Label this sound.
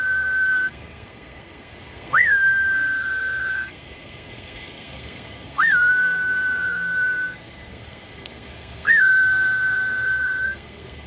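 whistle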